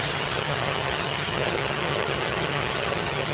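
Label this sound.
emergency vehicle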